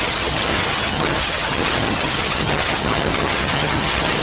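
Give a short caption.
Loud, steady hiss of noise, like static, unchanging throughout.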